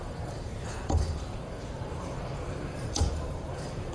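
Two darts striking a Unicorn bristle dartboard, each a short sharp thud, about two seconds apart, the second the louder.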